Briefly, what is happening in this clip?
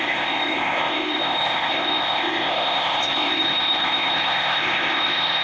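An Airbus A330-300's General Electric CF6-80E1A4 turbofans running at low taxi power: a steady rushing noise with a high, shrill whine, the sound typical of CF6-series engines.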